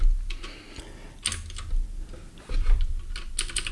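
Computer keyboard keystrokes: a few scattered clicks, then a quicker run of keystrokes near the end.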